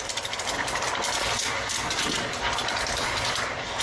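Sauce sizzling faintly in a stainless steel skillet, a light irregular crackle of many small pops with a few louder ones about halfway through.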